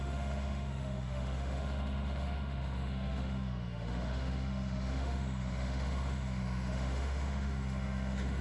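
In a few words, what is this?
bulldozer engine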